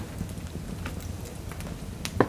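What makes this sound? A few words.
cooking fire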